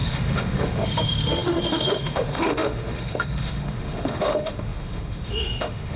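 Labrador puppies scuffling on a tiled floor, with irregular clicks and scrapes of paws and claws and a plastic ball being nosed about. A steady low rumble runs underneath, and a few faint short high chirps come near the start and again about five and a half seconds in.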